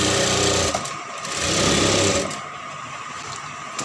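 Sewing machine stitching in two short runs of about a second each, with a brief pause between them.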